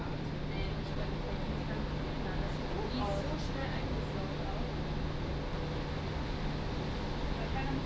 A long ride. At the beginning, endless ballet of passing trains in the Amsterdam Central station, and after, a travel into the Zandvoort-Aan-Zee train, stopping in Haarlem. The end of the recording is in the Zandvoort village, near the sea.
Amsterdam, Netherlands, 28 March 2019, 17:38